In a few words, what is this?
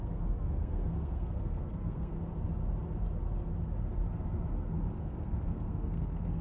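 car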